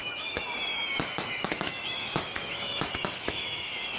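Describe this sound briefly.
Fireworks display.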